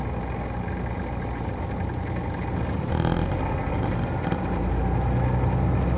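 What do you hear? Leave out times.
2002 MCI D4000 coach's Detroit Diesel Series 60 engine running with a steady low drone.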